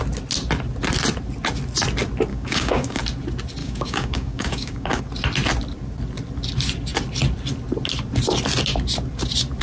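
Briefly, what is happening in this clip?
Serama bantam roosters pecking and tearing at napa cabbage leaves: many quick, crisp beak clicks and crunches.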